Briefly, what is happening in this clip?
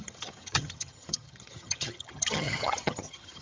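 A striped bass splashing at the water's surface as it is released.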